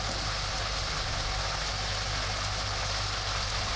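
Carrots, onion and meatball slices sizzling steadily in oil and a little water in a wok, a fine crackling hiss, as cauliflower florets are tipped into the pan.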